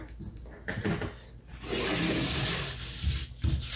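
Cardstock sliding and rubbing across a craft mat as a card is handled, with a couple of soft bumps on the table near the end.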